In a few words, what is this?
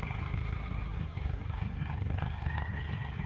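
4x4 engine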